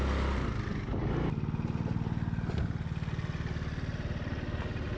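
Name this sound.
engine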